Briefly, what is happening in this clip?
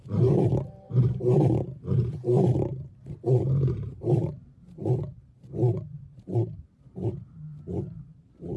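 Lion's roaring bout: about five long, deep roars.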